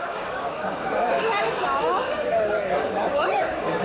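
Several people talking at once, their words indistinct and overlapping.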